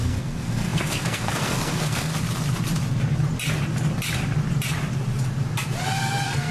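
Frying-station kitchen noise: a steady low roar under the hiss of frying, with scattered metal clatters from the strainer and spatula. A short high-pitched whine comes about five and a half seconds in.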